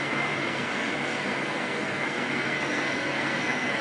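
Steady road and traffic noise of a vehicle moving along a city street, with a faint high tone for about a second near the end.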